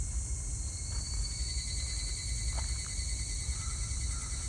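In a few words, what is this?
cicada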